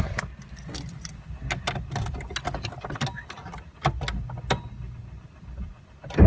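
Car keys jangling and clicking in the ignition of a 1994 Peugeot 205. Near the end the starter cuts in and the engine turns over, suddenly much louder.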